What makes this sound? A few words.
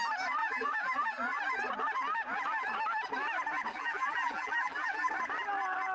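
goose flock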